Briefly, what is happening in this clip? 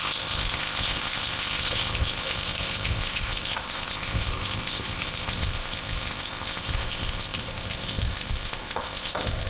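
Onion, ginger and garlic sizzling in hot oil in a pot, with a plastic spoon stirring and now and then clicking against the pan.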